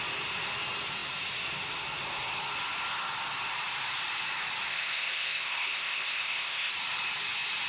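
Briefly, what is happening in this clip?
F-22 Raptor's twin turbofan engines running at taxi power: a steady jet roar with a high whine, growing slightly louder as the jet taxis out of its shelter.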